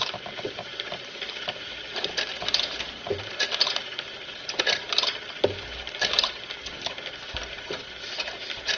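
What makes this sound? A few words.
clockwork automaton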